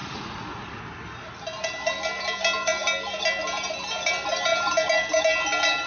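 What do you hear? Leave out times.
A soft rushing noise.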